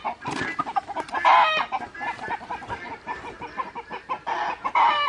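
Cornish Cross meat chicken giving repeated short clucking calls while it is held and weighed, some louder ones about a second in and near the end.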